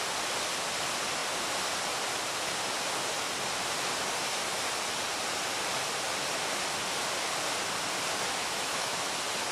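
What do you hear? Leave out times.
Ono Falls, a tall waterfall, pouring steadily: a constant, even rush of falling water.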